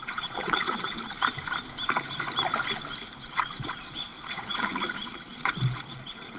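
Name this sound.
paddling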